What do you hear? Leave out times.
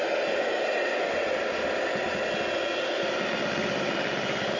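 Electric mixer running steadily at speed, beating butter and icing sugar into buttercream, with a faint high motor whine over a steady whirr.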